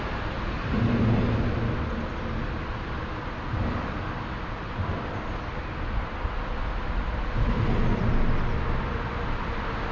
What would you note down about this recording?
soundmap: erkrath/ nrw, ambiente unter deutschlands grösster autobahnbrücke, mittags - märz 2007, project: social ambiences/ - in & outdoor nearfield recordings